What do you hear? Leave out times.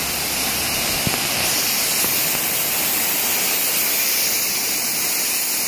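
Electric pressure washer's jet of water blasting a wet concrete yard.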